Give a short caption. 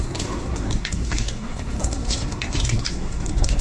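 Steady rain falling.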